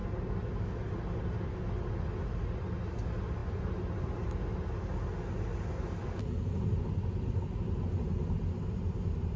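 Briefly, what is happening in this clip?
Steady low rumble of tyre and road noise from inside a moving car, with a fainter hiss above it that shifts a little a few times.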